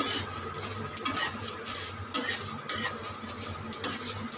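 Flat metal spatula scraping and stirring whole spices and dried red chillies around a dry metal kadai in irregular strokes, with the seeds crackling faintly as they roast.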